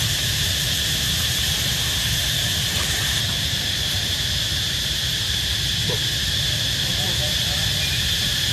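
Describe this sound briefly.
A steady chorus of forest insects, a constant high-pitched drone that holds without change, over a low rumble.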